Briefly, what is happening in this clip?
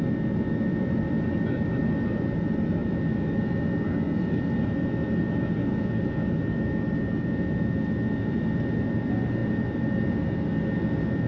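Airbus A330 jet engines at takeoff power, heard from inside the cabin through the takeoff roll and climb-out: a loud, steady rumble with a thin steady high tone above it.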